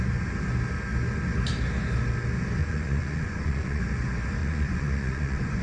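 Steady low hum and rumble of background noise, with one faint click a little under one and a half seconds in.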